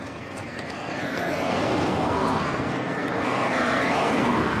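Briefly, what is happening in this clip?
Two cars pass in the opposite lane.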